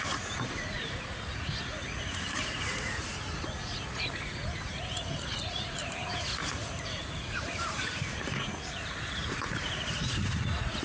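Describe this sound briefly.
Rural outdoor ambience: birds chirping, a steady high whine underneath, and scattered sharp clicks and taps at irregular intervals.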